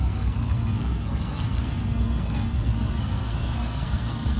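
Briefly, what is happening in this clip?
Steady low rumble of a motor vehicle engine running, with a faint steady hum underneath.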